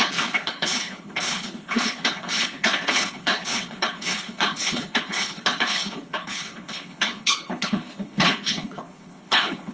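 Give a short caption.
Ratchet wrench clicking in quick runs as it drives an Allen-head bolt through a 6 mm hex bit into the plow mount. The first runs are short with pauses between them.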